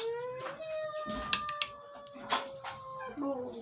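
A cat giving one long drawn-out meow that rises in pitch at first and then slowly falls over about three and a half seconds. A few sharp clinks, like a spoon against the metal pot, sound over it.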